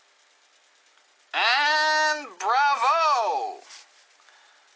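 A person's loud wordless exclamation, starting about one and a half seconds in and lasting about two seconds: a held note, then a wavering rise-and-fall in pitch, over faint room tone.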